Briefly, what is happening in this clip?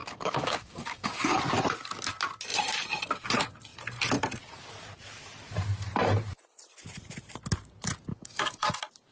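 Hand tools working on a rusted steel motorcycle frame: a socket ratchet clicking in quick runs as bolts are undone, with many small metal clinks and knocks.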